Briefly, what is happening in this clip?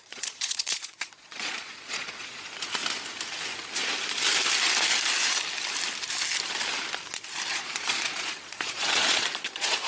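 Dry grass stems, twigs and leaves crackling and rustling as a person pushes through undergrowth and pulls at the plants, coming in spells with short quieter gaps.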